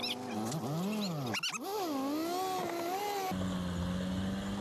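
Van engine revving up and down again and again as the driver works the throttle, its rear wheel spinning in the ditch to drive out. About three and a half seconds in the sound changes abruptly to a steadier, lower engine drone.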